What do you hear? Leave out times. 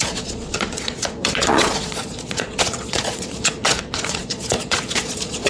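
A deck of oracle cards being shuffled by hand: a quick, irregular run of soft card clicks and slaps.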